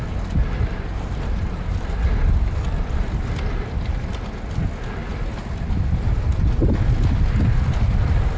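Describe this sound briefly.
Wind buffeting the microphone of a camera riding along on a road bike, over the hiss of tyres on the road.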